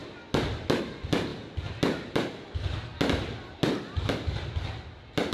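Aerial fireworks shells bursting in quick succession, about two to three sharp bangs a second, each trailing off in echo.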